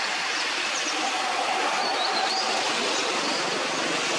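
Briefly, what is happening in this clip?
Steady outdoor forest ambience, an even hiss of background noise, with a few short, high bird chirps.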